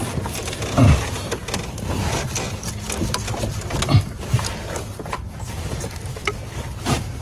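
Scattered knocks and clicks of metal parts as a fuel rail is rocked back and forth and pulled up by hand, with a loud thump about half a second in; the rail is still held fast in the engine.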